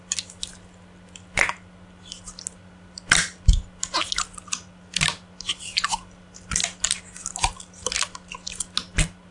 Playing with a milky slime
Playing with a milky/watery slime. Recorded with a Blue Yeti.